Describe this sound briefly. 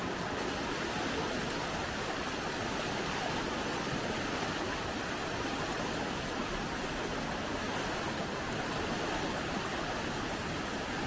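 Shallow, fast-flowing creek, swollen by flood, rushing steadily over a stony bed.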